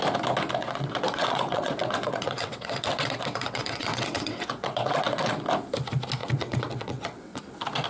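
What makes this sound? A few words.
computer keyboard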